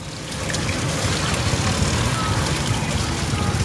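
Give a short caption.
Steady street background noise.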